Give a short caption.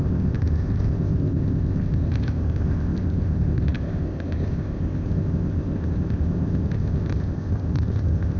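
Wind buffeting the microphone of a camera on a mountain bike rolling down a gravel forest road, under tyre noise on the gravel.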